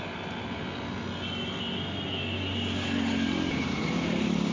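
Road traffic on a flyover: a steady wash of traffic noise, with a motor vehicle's engine hum growing louder over the second half as it comes closer.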